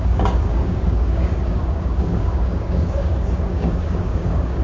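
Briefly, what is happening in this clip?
Shonan Monorail suspended monorail car running, heard from inside the car.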